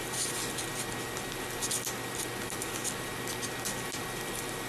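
Soft rustling and crinkling of folded paper as fingers tuck the end of an origami paper module into a pocket of the bracelet, with a few small sharp ticks of the paper, the clearest about two seconds and four seconds in.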